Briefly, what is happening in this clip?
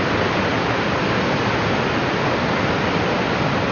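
Muddy monsoon floodwater rushing steadily down a flooded creek, churning through standing waves along an eroding cut bank.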